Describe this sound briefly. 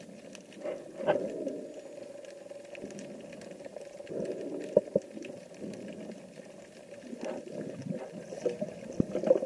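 Underwater sound picked up by a camera in its waterproof housing as a spearfisher swims and dives: a muffled, steady wash of water with bubbling. Scattered knocks come through.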